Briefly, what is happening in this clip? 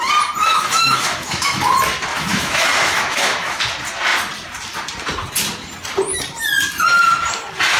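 Golden retriever puppies whimpering and whining.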